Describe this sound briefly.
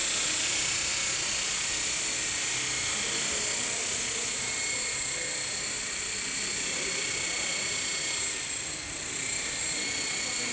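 Esky Belt CPX electric collective-pitch RC helicopter in flight: a steady high-pitched whine from its motor and gears together with the whir of the rotors. The sound swells and fades a little as the helicopter moves around.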